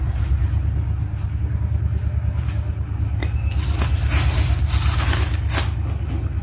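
Light rustling of lettuce leaves and a plastic bag being handled, with a few small clicks, over a steady low rumble. The rustling is strongest around the middle.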